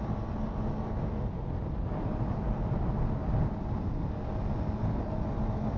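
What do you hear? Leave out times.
Polaris Sportsman 570 ATV's single-cylinder engine heard from the rider's seat at high revs.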